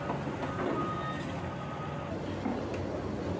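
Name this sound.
reversing alarm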